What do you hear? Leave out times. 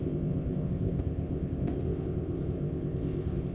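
Steady low rumble of room tone, with a few faint soft handling ticks as hands tie a silk scarf.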